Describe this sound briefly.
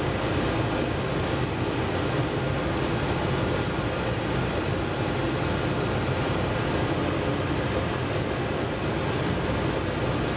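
Ship's boiler-room machinery running: a loud, unchanging drone with a few faint steady whines in it.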